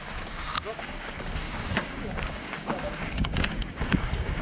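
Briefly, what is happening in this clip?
Footfalls and scattered knocks from someone running down a dirt trail with a handheld phone.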